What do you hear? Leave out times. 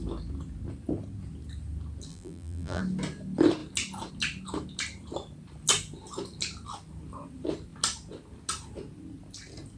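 Close-miked mouth sounds of a person biting and chewing black grapes: quiet, irregular clicks all through.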